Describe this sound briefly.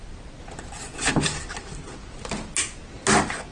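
Scattered sharp knocks and clicks from an antique leather bellows being handled and pried at with a hand tool on a wooden tabletop, with quieter rustling and scraping of the old leather between.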